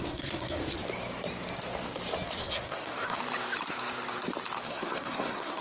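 Paper masking tape being handled, torn and pressed onto a car tyre around the wheel rim: scattered small crackles and rustles, a few slightly louder about one and a half and two seconds in.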